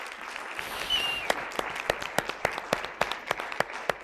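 Audience applauding: a dense patter of hand claps with some sharper, louder claps standing out. A short high whistle sounds about a second in.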